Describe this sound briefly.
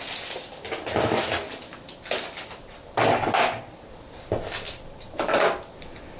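Items and packaging from a makeup gift box being handled.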